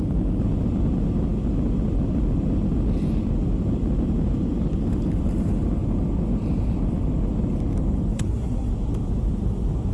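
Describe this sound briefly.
Steady cabin noise of a jet airliner on its descent, heard from inside the cabin: a loud, even rumble of engines and rushing air, with a couple of faint clicks.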